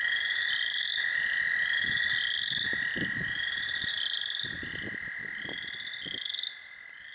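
A marsh chorus of male chorus frogs calling to attract mates. Near ones give repeated rising, trilled creaks about once every second and a half, over a steady high hum of many more frogs. The sound drops in level near the end.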